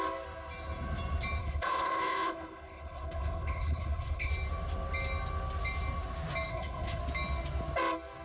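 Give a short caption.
CSX diesel freight locomotive's multi-note air horn. It sounds a long blast.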